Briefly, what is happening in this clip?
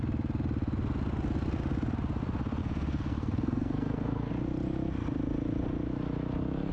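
KTM dirt bike engine running under way, its pitch rising and falling with the throttle.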